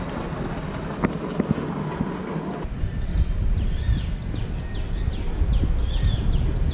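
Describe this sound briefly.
Outdoor ambience. Scattered clicks and knocks come first.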